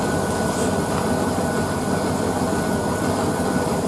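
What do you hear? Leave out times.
Blomberg WNF9448 front-loading washing machine mid-wash, its drum turning a wet dog blanket through water with a steady motor hum and a faint high whine.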